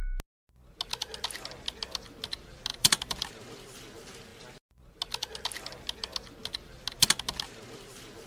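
Computer keyboard typing: two runs of irregular key clicks with a brief break about halfway. A loud low drone cuts off suddenly just before the typing begins.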